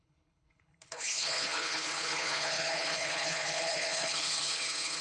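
Cordless angle grinder starting about a second in, its whine rising as it spins up, then running at a steady pitch as it grinds the edge of a steel blade on a Victa Turbo Disc mower's cutter disc to sharpen it.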